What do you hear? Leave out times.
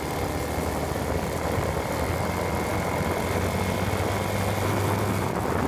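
Motorcycle engine running under way, with heavy wind rushing over the microphone.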